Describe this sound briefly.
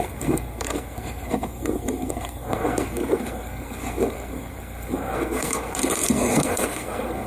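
Small clicks, taps and scrapes of a metal hobby scalpel and a nitrile-gloved hand working on a plastic model part.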